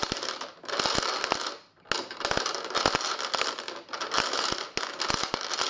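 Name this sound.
marbles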